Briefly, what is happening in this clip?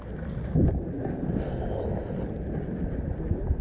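Wind buffeting the microphone over water slapping against a small boat's hull.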